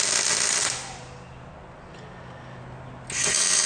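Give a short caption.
MIG welder arc running in two weld passes.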